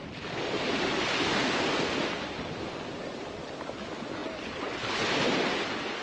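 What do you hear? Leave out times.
Ocean surf.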